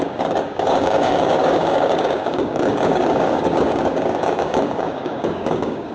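Large crowd of football supporters in a packed stadium stand chanting and cheering, a loud, dense roar that swells about a second in.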